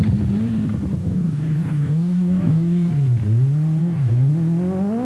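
Peugeot 205 Turbo 16 rally car's turbocharged four-cylinder engine revving hard at full stage speed. Its pitch rises and falls through the gears, dipping twice near the middle and then climbing steadily toward the end.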